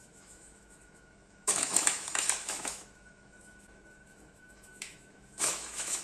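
Nigella seeds sprinkled by hand onto egg-washed bread dough and parchment paper: two short bursts of dry, crackly pattering, the first about one and a half seconds in and the second near the end.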